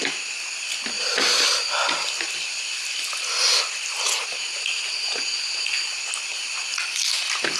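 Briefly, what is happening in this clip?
A person chewing and biting on pork trotter and rice eaten by hand, with short irregular clicks and smacks of mouth and teeth. Under it runs a steady high-pitched background hum.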